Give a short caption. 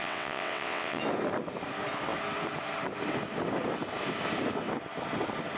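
Mobile crane's diesel engine running steadily under load while it holds a tower-crane jib aloft.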